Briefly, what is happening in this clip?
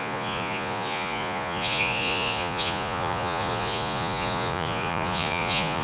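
Birds chirping in woodland.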